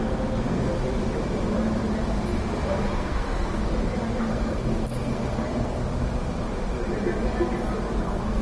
from/behind window, Mladinska, Maribor, Slovenia - late august wednesday evening
with an atmosphere of distant football game